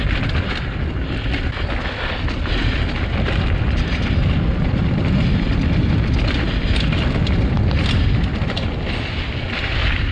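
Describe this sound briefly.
Mongoose Ardor X1 mountain bike riding a dirt singletrack: the frame and drivetrain rattle with frequent clicks and knocks over bumps, and the tyres crunch on dirt and stone.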